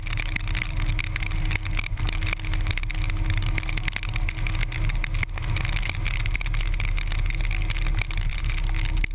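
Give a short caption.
Harley-Davidson motorcycle cruising at highway speed in the rain: a steady engine drone under a loud, even rush of wind and wet-road noise on the camera's microphone.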